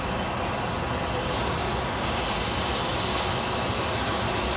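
Peppercorn A1 Pacific steam locomotive 60163 Tornado approaching in the distance with its train: a steady rushing hiss that grows a little louder toward the end.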